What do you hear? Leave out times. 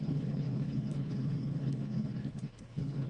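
Low, sustained pad texture from Ableton's Granulator II, a pad sample pitched down an octave.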